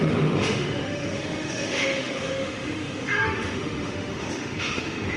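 Diesel engine of a 12-wheel truck running with a steady low rumble. Two short, higher-pitched tones sound about three and four and a half seconds in.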